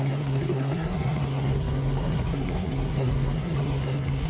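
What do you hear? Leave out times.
Helicopter in flight heard from inside its cabin: a loud, steady low drone of engine and rotor.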